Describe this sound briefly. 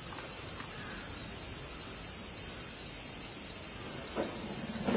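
Cicadas droning loudly and steadily in summer heat, a high-pitched unbroken buzz.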